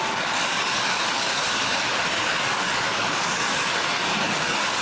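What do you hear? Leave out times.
LMS Stanier Black Five 5MT steam locomotive 44871 hissing steam.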